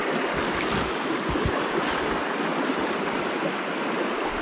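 Small creek running: a steady rush of flowing water.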